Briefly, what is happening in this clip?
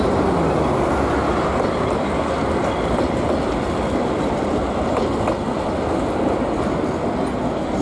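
Px29-1704 narrow-gauge steam locomotive sounding its steam whistle.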